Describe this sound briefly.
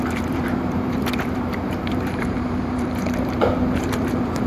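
Floating glacier ice crackling and popping: many small irregular clicks over a steady low hum.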